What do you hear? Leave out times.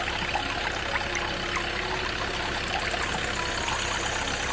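Water pouring steadily from a small pipe into a shallow metal tank, splashing and bubbling, over the steady hum of the small motor driving the miniature belt-driven water pump.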